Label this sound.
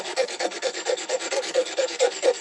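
sanding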